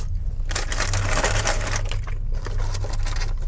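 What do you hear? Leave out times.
Close-miked chewing and biting of a pulled pork sandwich and fries, with many short sharp mouth clicks throughout.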